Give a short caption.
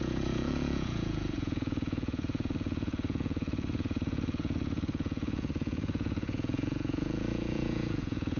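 Husqvarna 450 single-cylinder four-stroke dirt bike engine under way, its note rising and falling repeatedly as the throttle is opened and closed, with wind noise over it.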